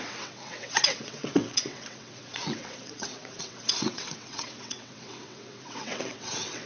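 English bulldog chewing and gnawing on a red toy bone, faint, with irregular short clicks of teeth on the toy.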